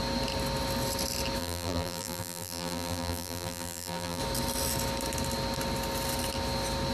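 Möbius+Ruppert brass hand sharpener shaving a Stabilo CarbOthello pastel pencil as it is turned by hand: faint, irregular scraping with small clicks.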